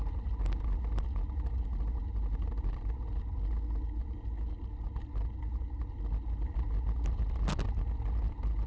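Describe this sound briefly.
Mountain bike ridden over a dirt trail, heard through a camera mounted on the rider: a constant low rumble of wind and trail vibration.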